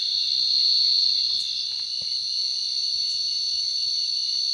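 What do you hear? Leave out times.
Night insect chorus: a steady, shrill, high-pitched drone of many insects.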